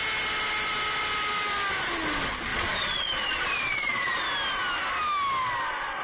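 MJX F45 radio-control helicopter's electric motors and rotor, heard from on board, whining steadily. About one and a half seconds in they begin to wind down, the whine falling steadily in pitch as the helicopter sits landed and the throttle is cut.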